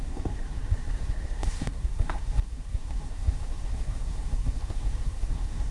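Steady low rumbling hum, with a short click about one and a half seconds in.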